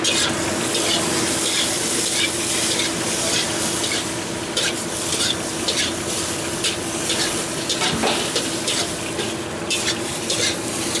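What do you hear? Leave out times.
Shrimp sizzling loudly as they fry in oil in a wok, with a steady hum underneath.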